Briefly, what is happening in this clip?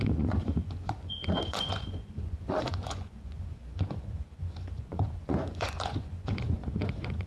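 Sticky homemade jiggly slime being kneaded, stretched and pressed by hand on a tabletop, giving irregular sticky clicks and pops with soft thumps as it hits the table.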